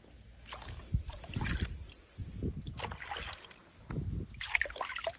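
Water splashing and sloshing in a pool, stirred by a jaguar moving in it, in a run of irregular splashes that starts about half a second in.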